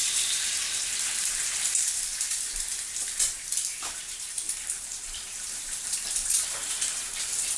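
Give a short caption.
Food sizzling in a frying pan.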